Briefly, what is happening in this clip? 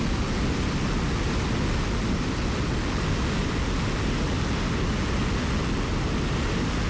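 Loud, steady rushing of water pouring over a low dam spillway into a river, an even noise that never lets up.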